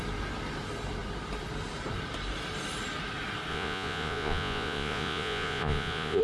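Narrow-gauge railway carriage running along the track, a steady rumble of wheels on rails heard through an open carriage window. A single knock about five and a half seconds in, and a brief voice just before the end.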